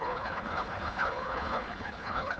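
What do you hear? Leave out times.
A large flock of geese in flight, many birds calling at once in a dense, continuous chorus of overlapping short honks.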